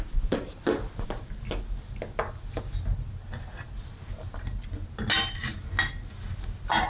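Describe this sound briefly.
Dishes and utensils clinking and knocking on a stainless steel sink: a run of small clicks and taps.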